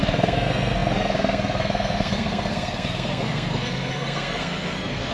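Motorcycle engine running close by with a fast, even pulse, fading over a few seconds as it moves off.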